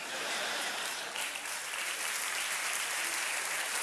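Audience applauding: dense clapping that starts at once and holds steady.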